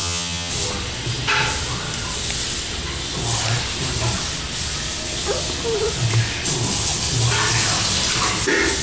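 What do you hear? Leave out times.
Rustling and scuffing of fleece blankets as small Chihuahua puppies scramble and play on them, over a steady hiss.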